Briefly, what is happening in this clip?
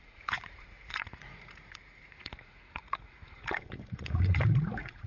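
Seawater sloshing and splashing around a camera at the surface, with a few sharp knocks.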